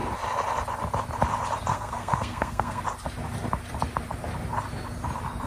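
A horse cantering on arena sand: soft, muffled hoofbeats with light irregular clicks, over a steady low hum.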